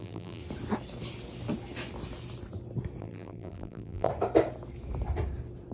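Soft rustling of bedding and light knocks as a baby crawls and rolls against pillows, with a brief voice-like sound about four seconds in.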